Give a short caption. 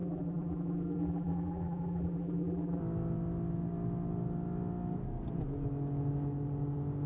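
Toyota GR Yaris 1.6-litre turbocharged three-cylinder with an aftermarket Aulitzky exhaust, accelerating at full throttle, heard inside the cabin. The engine note climbs in pitch and drops back at each of several upshifts, the climbs getting slower and longer in the higher gears.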